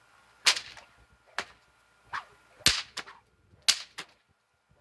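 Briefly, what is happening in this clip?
3 ft 16-plait paracord snake whip with a dyneema cracker, cracked over and over.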